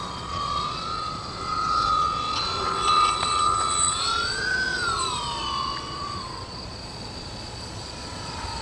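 Electric motor and propeller of a DW Foamies Juka 40-inch foam RC aerobatic plane whining in flight. The pitch holds steady, rises and falls again about four and a half seconds in, and then fades away near the end.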